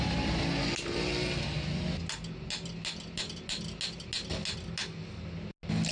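Small metal clicks from parts of a Stanadyne rotary diesel injection pump being worked by hand on the bench. There is one sharp click, then a run of about nine evenly spaced clicks, roughly three a second, over a steady low hum.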